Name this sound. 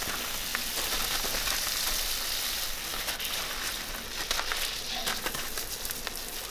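hose spray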